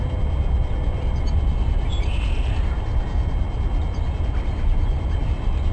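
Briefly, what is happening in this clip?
Wind rumbling on the microphone.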